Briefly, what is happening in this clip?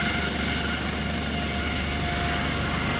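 Helicopter running on its helipad.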